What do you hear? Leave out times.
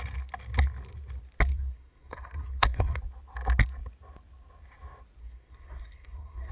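Low wind and handling rumble on a body-worn camera's microphone, with a few sharp clicks early on and two longer stretches of louder rustling and scuffing.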